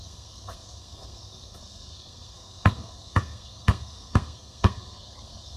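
Basketball dribbled on a concrete driveway: five sharp bounces about two a second, starting a little past halfway, as a free-throw routine before the shot.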